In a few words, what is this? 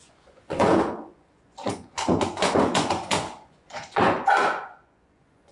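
mallet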